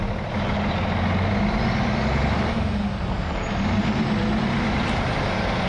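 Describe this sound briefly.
Diesel engine of a 2007 Kenworth T800 quad-axle dump truck idling steadily.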